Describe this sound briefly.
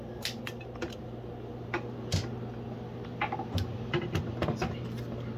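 Irregular light clicks and taps, handling noise as the camera is moved around the glass enclosure, over a steady low hum.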